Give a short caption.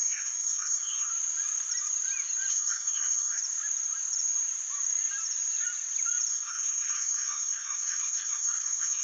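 Steady, high-pitched insect trill, with many birds chirping in short repeated notes over it.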